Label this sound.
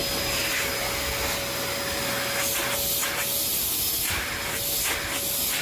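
vacuum hose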